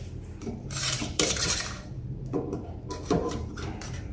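Crème anglaise being stirred in a stainless steel saucepan, heating toward 80 °C: a few separate scraping, rubbing strokes against the pan.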